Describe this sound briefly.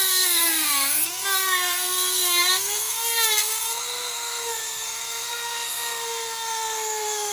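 Corded Dremel rotary tool with a cut-off blade cutting through an ATV tire's bead and its steel belts at the rim. Its high motor whine dips and rises in pitch as the blade bogs in the rubber and recovers.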